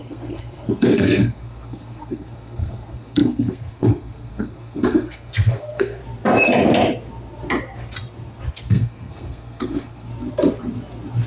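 Small metal clicks and taps of needle-nose pliers and a screwdriver working a wire loop around a receptacle's brass terminal screw, with a louder click about a second in and a longer handling noise around six seconds in.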